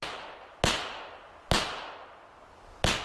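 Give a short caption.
9mm gunshots fired into a car door.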